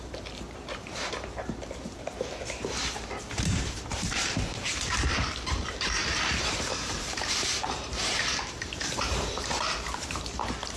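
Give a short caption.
A Doberman nosing and tugging at a cotton T-shirt worn over a man's head: scattered fabric rustling and soft bumps.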